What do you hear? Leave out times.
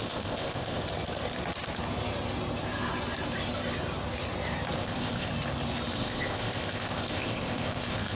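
Sponge dabbing white acrylic paint through a stencil onto a paper journal page.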